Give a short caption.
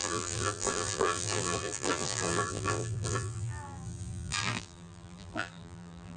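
A spatula scraping and knocking against an aluminium wok, stirring whole chilies, garlic cloves and shallots as they roast in the dry pan.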